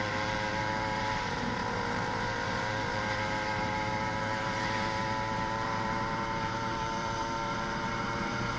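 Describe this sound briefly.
YD 100 two-stroke motorized-bicycle engine with a big expansion pipe, running.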